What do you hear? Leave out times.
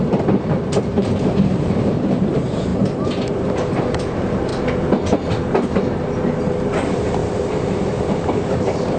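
Electric commuter train running on the Kintetsu Minami-Osaka Line, heard from inside the passenger car: a steady rumble and hum.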